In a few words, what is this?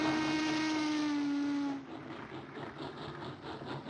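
steam whistle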